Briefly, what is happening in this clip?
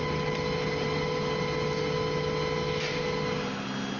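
Steady machinery drone with a held whine over a noise bed.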